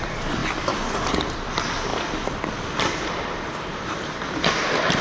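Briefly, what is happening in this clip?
Ice hockey play: skate blades scraping and carving on the ice, with scattered sharp clacks of sticks on the puck and boards.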